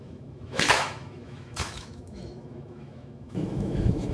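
A golf iron swung and striking a golf ball off a hitting mat with one sharp smack about a second in, followed about a second later by a second, lighter impact. Louder background noise sets in near the end.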